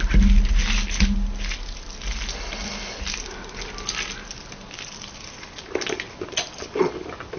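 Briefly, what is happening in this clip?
Fingers squeezing and mixing gravy-soaked parotta on a banana leaf, with chewing.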